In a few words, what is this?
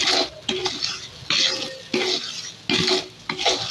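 spatula stirring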